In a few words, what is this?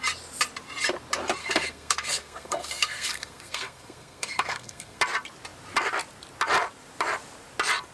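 cutlery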